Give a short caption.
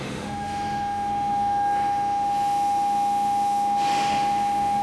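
Intermediate-frequency induction furnace running, giving off a steady whine that rises and falls in loudness, with a few short knocks.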